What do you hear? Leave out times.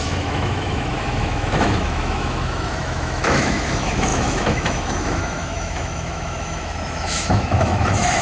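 CNG-fuelled Mack garbage truck with a Labrie automated side loader, its engine running in a low, steady rumble as it moves up and pulls in beside the curbside bins.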